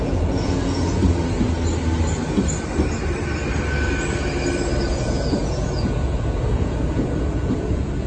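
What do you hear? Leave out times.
GWR Class 802 bi-mode Intercity Express Train, two five-car units coupled, passing close by on its underfloor diesel engines.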